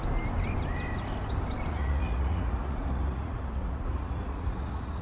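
Small birds chirping in short calls, with a thin high note held in the middle, over a low steady rumble.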